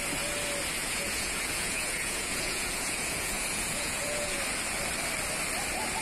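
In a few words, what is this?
animal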